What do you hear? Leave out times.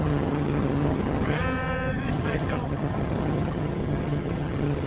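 Large sport motorcycle engine running at speed, its pitch slowly rising and falling as it pulls through the gears.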